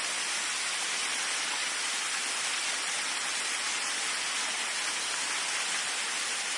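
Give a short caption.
Waterfall: a steady, unbroken rush of falling water, mostly a bright hiss with little low rumble.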